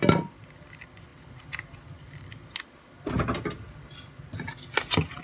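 Hands handling the plastic body and detached back cover of an old Nokia mobile phone: scattered light clicks and knocks of plastic, with a longer scrape about halfway through.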